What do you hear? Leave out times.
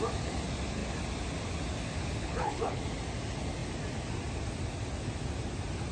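Steady rushing of a river and waterfall, an even roar of water.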